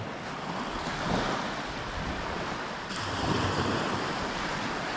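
Small surf breaking and washing up a beach, with wind on the microphone; the wash swells louder about three seconds in.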